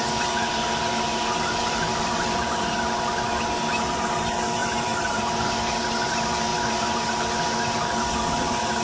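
Hot-air rework station blowing steadily while reflowing flux-coated solder joints on a circuit board: a constant rushing with a steady hum of several tones under it. There is a single short click near the end.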